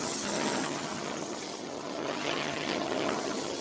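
Snowboard sliding over packed snow, a steady scraping hiss that swells and eases as the board turns, mixed with wind rushing over the microphone.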